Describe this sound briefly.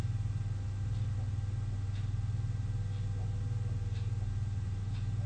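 A steady low electrical hum, most likely mains hum picked up by the recording setup, with a few faint ticks from a stylus writing on a tablet.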